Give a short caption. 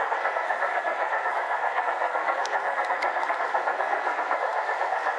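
LGB garden-scale model train running along its track, heard from on board: a steady whir of its small electric motor and gears with the wheels rolling on the rails. Crowd chatter runs under it.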